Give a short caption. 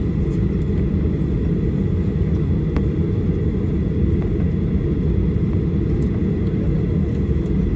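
Cabin noise of a Boeing 737-800 on the ground after landing, with its CFM56-7B engines running. A steady low rumble with a thin, steady high whine over it.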